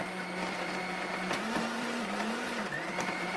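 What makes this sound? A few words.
blender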